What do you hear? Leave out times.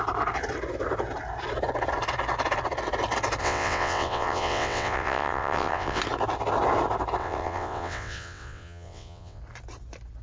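Aerosol can of expanding spray foam dispensing through its straw nozzle into a wall gap.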